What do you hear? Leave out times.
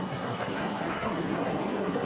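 Jet aircraft flying past.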